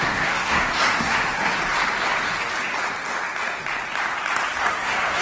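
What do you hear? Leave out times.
Concert-hall audience applauding.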